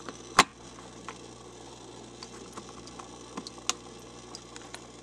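Aquarium power filter running: a steady hum with scattered clicks and ticks from its impeller, the loudest about half a second in and another about three and a half seconds in. The owner believes something is wrong with the impeller, since he sees no air bubbles to explain the noise.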